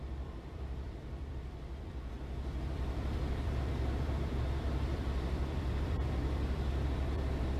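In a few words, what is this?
aircraft engine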